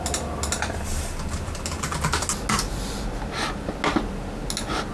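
Typing on a computer keyboard and clicking a mouse: irregular light clicks, with a few louder single clicks and a quick cluster near the end.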